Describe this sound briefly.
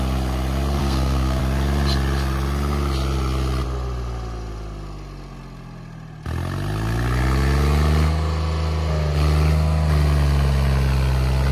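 Swaraj 855 FE tractor's three-cylinder diesel engine held at high revs under heavy load, straining to drag a loaded sugarcane trolley out of a pit.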